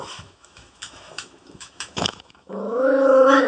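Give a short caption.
Small dog growling and grumbling in long drawn-out calls while it is rubbed dry with a towel.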